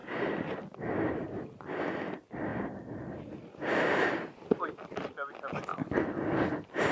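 Mostly speech: a man talking, broken by short bursts of rushing noise on the microphone.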